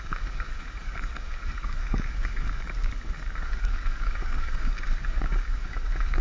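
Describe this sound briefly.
Wind rumbling over a helmet-mounted camera as a mountain bike rides down a gravel trail, with the bike rattling and clicking over the rough ground.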